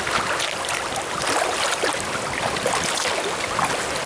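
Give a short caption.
Wind-driven chop splashing and slapping against a kayak's hull as it is paddled, a steady wash of many small splashes.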